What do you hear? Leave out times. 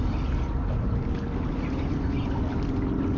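Fast, churning river current rushing and lapping against a small fishing boat, with a low steady rumble.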